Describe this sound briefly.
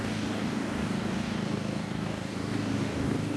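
A training ship's engine running with a steady low hum under a constant rushing noise.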